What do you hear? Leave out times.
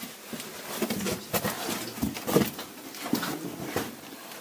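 People clambering through a cave passage: irregular scuffs, knocks and rustles of feet, clothing and gear against rock.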